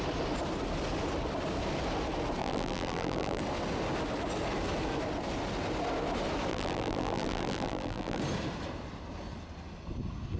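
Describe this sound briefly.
Empty grain hopper wagons of a freight train rolling past close by, their wheels running on the rails in a loud, steady rumble.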